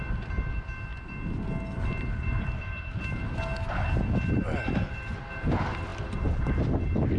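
Horn of an approaching Norfolk Southern freight locomotive sounding a steady, held chord of several tones, over a continuous low rumble.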